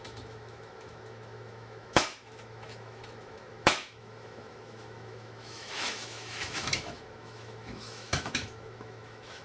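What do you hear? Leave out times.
Pneumatic air stapler firing staples into a glued plywood panel.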